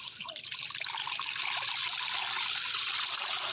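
Water poured in a steady stream from a stainless steel bowl into an empty metal karahi, splashing and pattering on the pan's bottom as it fills.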